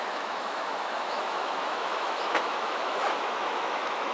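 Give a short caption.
Steady rush of a river running over rocky rapids.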